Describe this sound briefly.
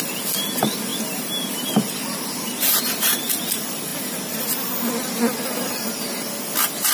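Kitchen knife slicing through small tomatoes held in the hand.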